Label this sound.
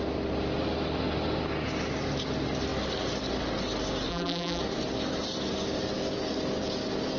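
mixer truck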